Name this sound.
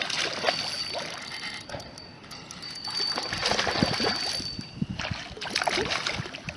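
fishing reel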